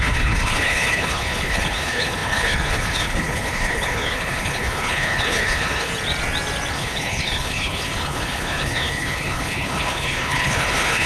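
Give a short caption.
A small RC model plane's motor and propeller drone overhead, the pitch slowly rising and falling as the plane circles and passes.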